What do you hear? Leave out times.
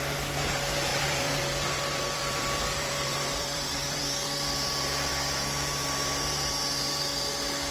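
Neato D7 robot vacuum cleaner running on a hardwood floor.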